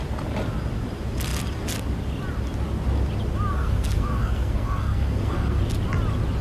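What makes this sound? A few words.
bird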